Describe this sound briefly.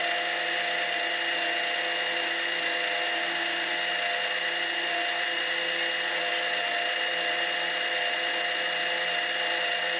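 12-volt electric oil extractor pump running steadily with a constant whining hum, primed and drawing motor oil through its hoses.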